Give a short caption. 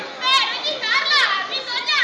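Several shrill, high-pitched voices crying out in quick squeals with steep falls and rises in pitch, too exaggerated to make out as words.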